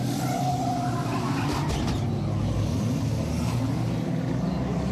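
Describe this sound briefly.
Several banger racing cars, old road cars, running their engines hard together as the pack races past through a bend, a steady mixed engine noise with pitches rising and falling.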